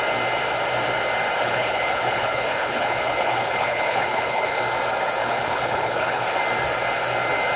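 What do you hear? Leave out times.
Electric heat gun running steadily, a constant blowing noise with a thin high whine, used to heat vinyl wrap so it stretches around the cut holes.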